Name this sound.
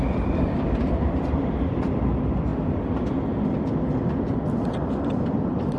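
subway train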